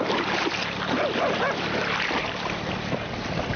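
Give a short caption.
Shallow river water rushing and gurgling around rocks right at the microphone, with wind buffeting the microphone.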